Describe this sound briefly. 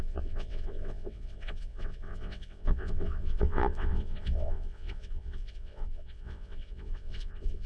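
Underwater sound through a waterproof camera housing.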